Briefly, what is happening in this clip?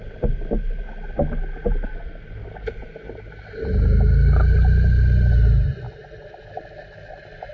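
Underwater sound picked up by a camera in its waterproof housing. A steady high hum runs under many irregular soft knocks and clicks.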